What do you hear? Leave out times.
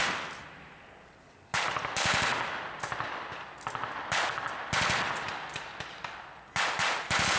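Small-arms gunfire, rapid bursts and single shots, each trailing off in an echo.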